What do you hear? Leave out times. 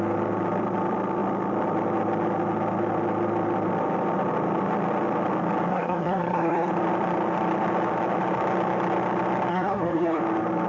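Motorcycle engine running at a steady cruising speed under rushing wind and road noise.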